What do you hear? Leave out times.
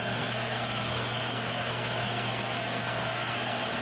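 Monarch 10EE toolroom lathe running steadily: a constant electric hum with an even mechanical whir that does not change.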